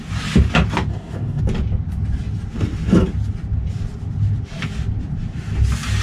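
Thin laser-cut plywood kit parts being handled and separated from their sheet: wood rubbing and scraping, with a few light clicks and knocks.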